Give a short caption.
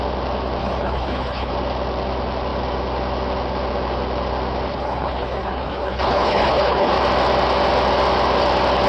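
Sawmill's power engine running steadily with a constant drone.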